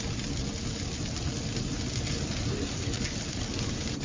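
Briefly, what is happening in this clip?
Wood fire crackling in a brick fireplace: a steady hiss with irregular sharp pops and snaps from the burning logs.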